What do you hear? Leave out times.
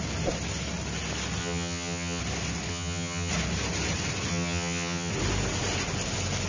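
Steady drone inside a vehicle driving on a highway in heavy rain: engine hum under an even hiss of rain and tyre spray on the wet road.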